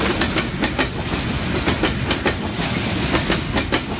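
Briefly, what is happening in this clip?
Freight train led by a Korean-built diesel locomotive running past.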